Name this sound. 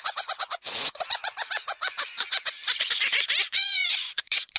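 sound effect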